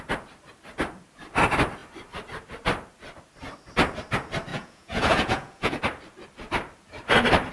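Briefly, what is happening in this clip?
A recorded electroacoustic sound object played back: a regularly organised rhythm of sharp taps and clicks that grows denser and louder, as if something were arriving.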